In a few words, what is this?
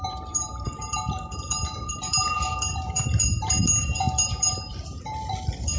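livestock bell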